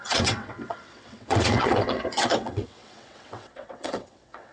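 Clicks, knocks and rattles from inside a John Deere tractor cab as someone moves about and works its controls, with no engine running. The loudest handling comes about one and a half to three seconds in, followed by a few faint clicks.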